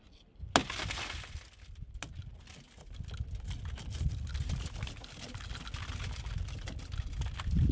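A car's tempered side window shatters with one sharp crack from a handheld window punch about half a second in. The crumbled glass then crackles and trickles as it is broken out of the frame.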